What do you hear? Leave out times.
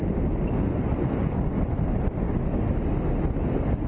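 Riding a motorcycle: a steady rush of wind on the microphone over engine and road noise.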